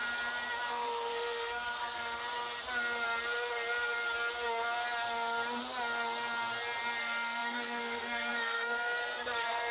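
Ryobi router running as it is passed across an edge-grain cutting board in a flattening sled, surfacing the wood. A steady motor whine with small shifts in pitch as the bit takes load.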